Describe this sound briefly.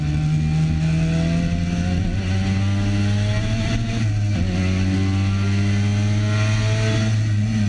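Onboard sound of a classic racing motorcycle engine under hard use, its note climbing as it accelerates and dropping at each gear change or slowing for a bend, several times over.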